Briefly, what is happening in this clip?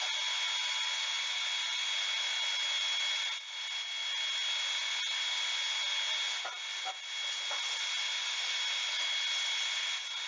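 Metal lathe running with a boring tool cutting inside the bore of a turned part held on a fixture. It gives a steady high-pitched whine over a hiss of cutting.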